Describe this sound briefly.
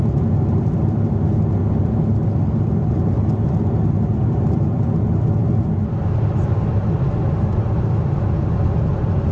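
Steady cabin noise of a Boeing 747-8 in cruise flight: a low, even rumble of engines and rushing air with a faint hum in it, shifting slightly in tone a few times.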